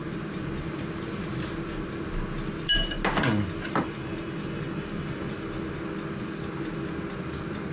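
Kitchen food prep with a steady low hum throughout. About two and a half seconds in, a single bright clink of a utensil against a ceramic dish, followed by a few softer knocks.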